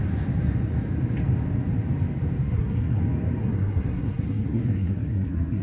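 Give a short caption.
Double-stack intermodal freight train's loaded well cars rolling past.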